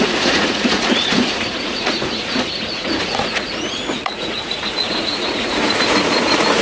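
A crowd of partridge chicks peeping continuously in high, rapid little calls, over the rustle of chicks scurrying and scratching in wood shavings. One sharp click about four seconds in.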